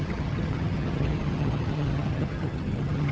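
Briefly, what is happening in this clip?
Steady, loud wind rush over the microphone, a low, even roar with no engine tone in it.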